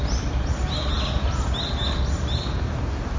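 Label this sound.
bird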